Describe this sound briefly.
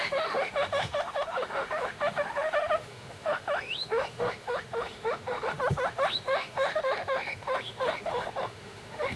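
Baby guinea pigs squeaking, several at once, in a fast, almost continuous stream of short high calls with a couple of brief lulls.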